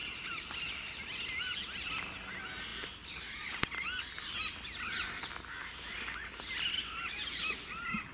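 Many birds chirping and calling at once, short arched calls overlapping throughout. There is one sharp click about three and a half seconds in, and a low rumble comes in near the end.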